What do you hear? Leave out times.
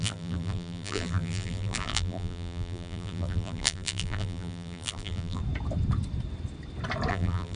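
Water lapping and sloshing against a small boat's hull under a low rumble, with scattered sharp clicks and knocks.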